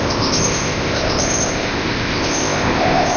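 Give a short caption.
A bird chirping over and over.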